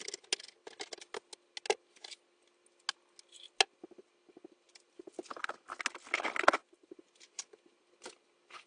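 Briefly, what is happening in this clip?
Sped-up sound of tidying a workbench: rapid clicks, taps and small rattles of objects being picked up and set down, with a few short bursts of rustling, over a faint steady hum.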